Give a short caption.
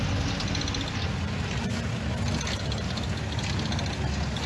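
A 4x4 jeep's engine running as it drives over a rough, stony track, heard from inside the cab. Frequent knocks and rattles from the jolting body and top ride over the steady engine rumble.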